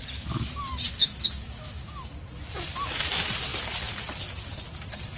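Short, high-pitched animal squeaks and chirps in quick succession during the first second and a half, with a few brief falling calls. Around the middle comes a rustle of leaves.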